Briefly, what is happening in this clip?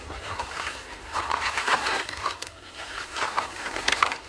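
Soft, irregular crinkling and squishing of a latex face mask being pressed into place, over a low steady rumble.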